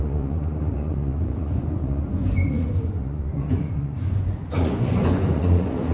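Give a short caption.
Tram running on rails, heard from inside the car: a steady low rumble and hum of wheels and running gear, with the traction motor's whine slowly falling in pitch as the tram slows for a stop.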